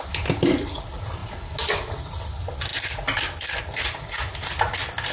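Hand pepper mill grinding black pepper: a fast run of dry ratcheting clicks, about five a second, starting about three seconds in, after a couple of single clicks.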